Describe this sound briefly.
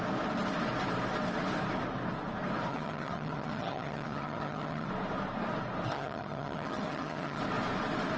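Motorized lottery ball machine: plastic balls clattering steadily as the rotating paddle stirs them inside the clear drum, with a few louder single clacks.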